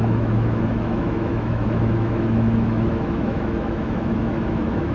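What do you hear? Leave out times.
Subway train standing at the terminal platform.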